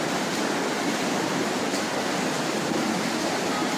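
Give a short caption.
Splashing of several swimmers racing freestyle in an indoor pool: a steady wash of water noise.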